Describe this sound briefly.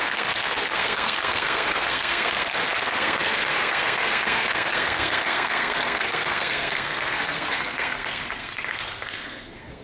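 Audience applauding in a concert hall.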